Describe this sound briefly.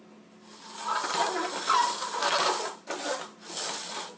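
Two sharp taps of a small cup set down on a hardwood floor.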